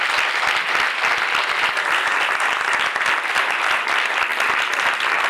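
A crowd applauding: many hands clapping at once in a dense, steady round of applause.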